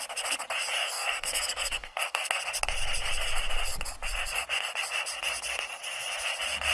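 Pen scratching across paper in quick strokes, as if writing, cutting off suddenly at the end; a deep rumble swells under it from about two and a half seconds in, the loudest part, and fades a second and a half later.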